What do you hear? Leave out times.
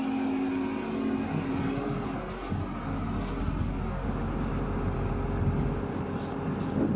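Diesel engine of a Case 821E wheel loader running steadily as it drives carrying a steel pipe.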